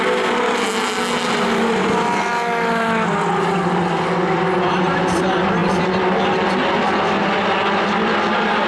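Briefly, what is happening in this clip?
A pack of Outlaw Mini stock cars racing on a short oval: several engines running hard at once, their pitch repeatedly dropping and climbing again as the cars go around.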